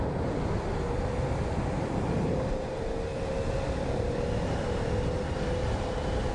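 2006 KTM 990 Super Duke's V-twin engine running steadily at an even cruise, heard from the rider's seat inside a road tunnel.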